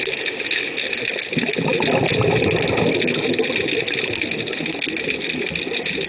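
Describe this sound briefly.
Scuba diver breathing through a regulator underwater.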